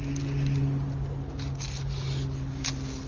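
Cord being pulled tight around wooden poles as a lashing is cinched, with faint rubbing and a few light clicks. A steady low hum runs underneath throughout.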